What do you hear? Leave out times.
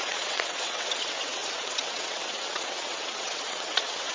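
Rain falling on a pond: a steady, even hiss of rain with scattered sharper drop ticks.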